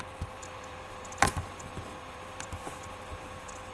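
A few light clicks and taps over a steady hum, with one sharp knock about one and a half seconds in.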